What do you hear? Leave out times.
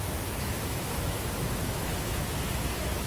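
Steady, even rushing noise of an open-air city space, with an unsteady low rumble underneath and no distinct events.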